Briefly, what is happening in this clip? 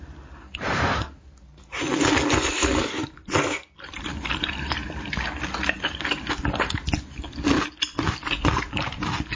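Close-miked eating sounds from a spicy tripe hot pot with glass noodles: wet chewing, slurping and small clicks of wooden chopsticks against the metal pan.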